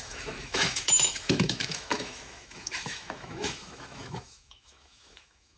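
Hands rummaging in a cardboard box of engine parts: cardboard rustling with irregular light knocks and clicks of metal parts. It cuts off suddenly about four and a half seconds in.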